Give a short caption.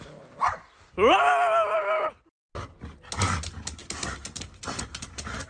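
Dog barking: two short barks.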